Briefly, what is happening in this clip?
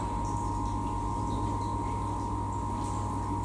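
Inch-and-a-half water pump running steadily as it fills the flood test tank through a hose: a constant hum over the wash of flowing water.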